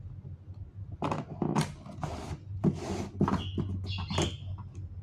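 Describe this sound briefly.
Utility knife scraping and cutting through packing tape on a cardboard box, with scattered clicks and scratches. Later, the box is opened and shredded paper filler rustles steadily as hands dig through it.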